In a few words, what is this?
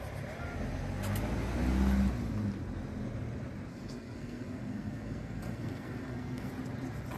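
cat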